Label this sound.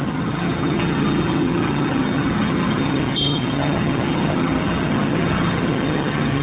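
lock cylinder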